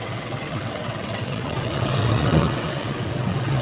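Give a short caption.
Street traffic.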